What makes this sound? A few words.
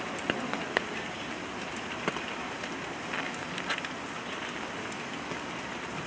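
rain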